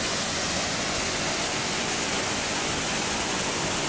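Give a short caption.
Steady rush of a waterfall: an unbroken, even hiss of falling water.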